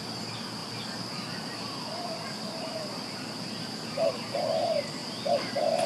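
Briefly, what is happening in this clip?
Birds singing at dawn, many short high chirps coming in flurries, over a steady high-pitched insect drone.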